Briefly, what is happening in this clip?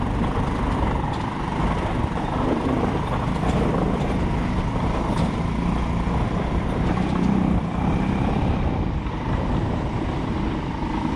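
Steady engine and road noise of a motor vehicle travelling along a road, with a faint steady whine above the rumble.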